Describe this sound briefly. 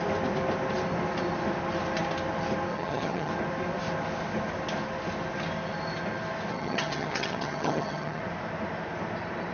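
Docklands Light Railway train running and slowing, its motor whine falling slowly in pitch, with a few sharp clicks.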